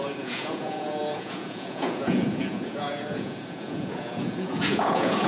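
Bowling alley din: people talking over the rumble of balls rolling on the lanes, with a loud noisy burst near the end.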